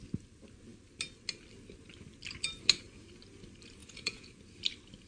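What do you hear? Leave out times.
Close-up eating sounds of seblak soup: a metal spoon clicking against a ceramic bowl at scattered moments, with sipping of the hot broth and soft chewing.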